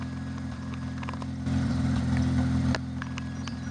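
1991 Mazda RX-7's rotary engine idling steadily through a cat-back stainless steel exhaust. It runs louder for about a second midway and then drops back abruptly with a sharp click about two and a half seconds in.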